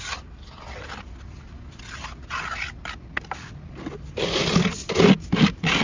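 Gravel being scooped with a plastic scoop and tipped into a pit in the ground: scraping and rattling of stones. The strokes come in lighter scrapes at first, then four or five louder ones in quick succession near the end.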